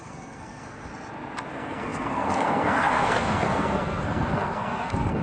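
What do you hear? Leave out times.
A road vehicle passing by.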